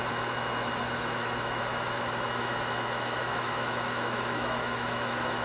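Steady electrical hum with hiss, holding a few constant tones and changing nothing throughout; no other sound stands out.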